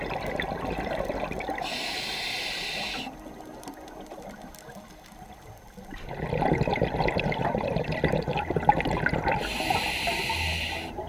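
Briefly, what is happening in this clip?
Underwater sound of a scuba diver breathing through a regulator: a bubbling rumble of exhaled air.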